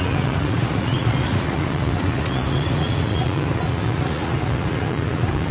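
Insects droning with one steady high-pitched tone, over a low steady rumble; a few faint short chirps come through.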